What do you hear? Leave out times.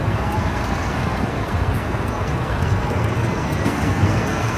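Steady city road traffic: cars and buses passing as a continuous low hum of engines and tyres.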